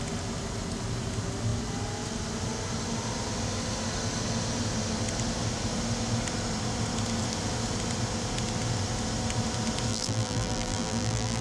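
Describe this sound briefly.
Car running along a winding road, heard from inside the cabin: steady tyre and road noise under an engine note that rises and falls gently a couple of times as the speed changes.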